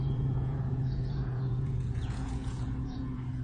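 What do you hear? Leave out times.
Steady low rumble and hum, with faint bird chirps.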